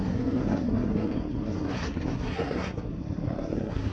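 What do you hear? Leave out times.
Dirt bike engine running low and steady.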